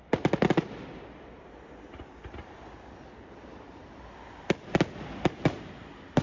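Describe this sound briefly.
Fireworks display.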